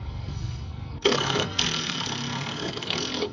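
Push brooms sweeping a concrete sidewalk. About a second in, a loud rasping scrape starts, runs for about two seconds, and stops abruptly.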